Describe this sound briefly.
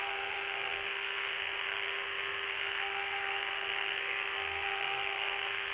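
Steady hiss of an open radio channel with no one transmitting, its sound narrow like a radio link.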